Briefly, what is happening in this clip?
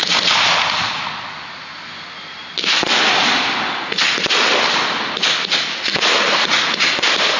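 Professional 1.3G display fireworks going off.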